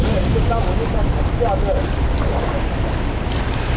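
Strong wind buffeting the microphone on an open boat deck: a steady low rumble, with faint voices underneath.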